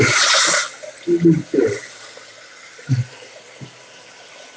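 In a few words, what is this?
hair dryer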